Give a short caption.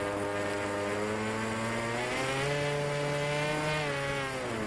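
Electric brushless outrunner motor (3715) spinning a 1060 propeller on a model airplane at takeoff power, a steady whine with a buzzy edge.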